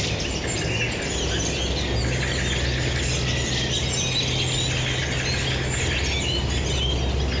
On saturday I went to to natural geomorphologic reserve in hope to escape men made noise...failed. the hum of highway, even in quarantine times, is prevailing...